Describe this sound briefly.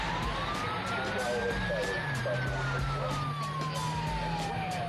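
Police siren.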